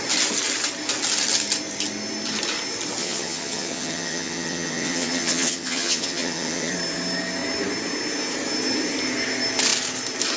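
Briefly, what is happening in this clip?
Vacuum cleaner running steadily, its motor pitch wavering slightly, with short bursts of crackling as grit is sucked up.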